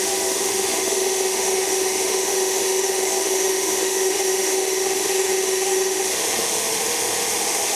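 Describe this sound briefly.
KitchenAid tilt-head stand mixer running steadily as it beats milk into a butter and egg-yolk cake batter.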